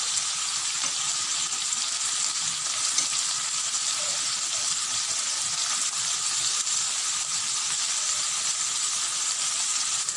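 Zucchini slices frying in hot oil in a nonstick frying pan, a steady sizzle that eases slightly near the end.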